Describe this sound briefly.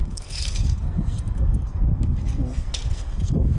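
Cavity-wall insulation slabs and a tape measure being handled while a piece is measured for cutting: irregular rustling and scuffing over a low rumble, with a few sharp clicks.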